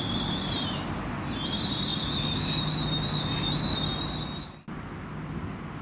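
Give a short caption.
Trains at a station.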